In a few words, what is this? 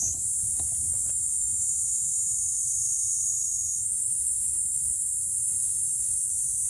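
insects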